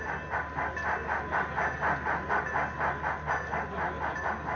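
HO scale model of Norfolk & Western 4-8-0 steam locomotive No. 475, its sound system playing steady steam exhaust chuffs at about four a second as it runs, the chuffs swelling louder in the middle.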